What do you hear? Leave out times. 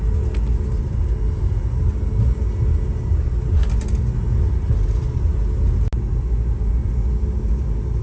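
Steady low rumble of a Boeing 737-8 airliner cabin, with a constant hum underneath. A few brief paper rustles and clicks stand out as the safety card and menu pages are handled.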